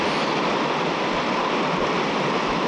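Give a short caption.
Steady rush of a high river's current flowing past the bank.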